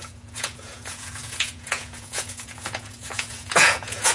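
A thick paper phone book being torn in half by hand. Sharp paper crackles come as the pages start to give, then a loud rip near the end as it tears through.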